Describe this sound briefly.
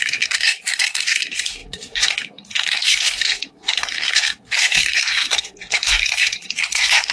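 Plastic parts of a battery-powered toy train engine clicking and rattling in the hands as its body shell is worked off the chassis. The sound comes in short bursts of dense clicks with brief pauses between them.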